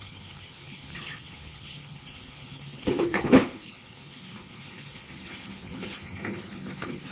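Onions, green chillies and spices sizzling steadily in hot oil in a clay pot, with a spoon being stirred and scraped through them. A cluster of louder knocks of the spoon against the pot comes about three seconds in.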